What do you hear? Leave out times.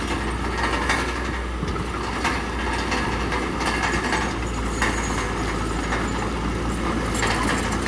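Small crawler bulldozer's diesel engine running steadily under load, with the clank of its steel tracks and stones scraping under the blade as it pushes broken rock.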